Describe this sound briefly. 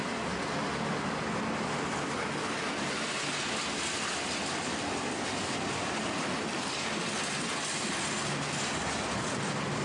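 A train's cars rolling past on the track: a steady, unbroken rumble of steel wheels on rail.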